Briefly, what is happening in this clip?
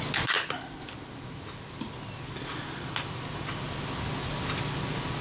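Small hard knocks and clicks of a Kodak Retina IIIc camera being handled on a rubber work mat.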